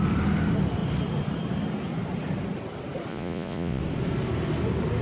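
Very strong whirlwind (puting beliung) wind rushing steadily and buffeting the phone's microphone in a dense, low rumble.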